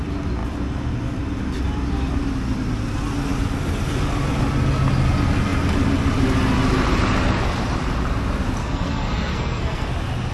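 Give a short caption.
Street traffic.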